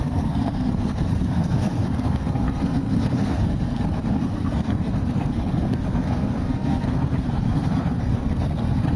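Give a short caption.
Passenger train running at speed, heard at an open carriage window: a steady rumble of wheels on the rails with rushing air.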